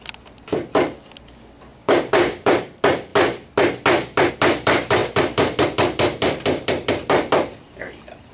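Hammer tapping a glued 2-inch wooden dowel pin down through a wooden tabletop into the top of a table leg. One knock about half a second in, then a quick, steady run of taps, about four a second, for some five seconds.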